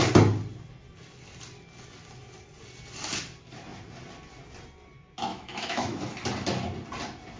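Two sharp knocks just after the start, a softer one partway through, then from a little past halfway a run of small knocks and clatter, like things being handled around a drawer or cupboard.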